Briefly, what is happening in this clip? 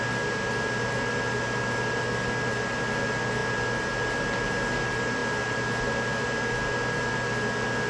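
EcoFlow Delta Max 2000 portable power station's cooling fans running steadily under a fast charge of about 1400 W from a wall outlet, an even fan rush with a low hum and a steady high-pitched whine.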